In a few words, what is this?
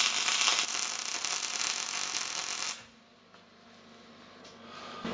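welder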